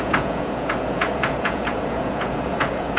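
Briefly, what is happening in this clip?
Chalk tapping and scratching on a blackboard during writing.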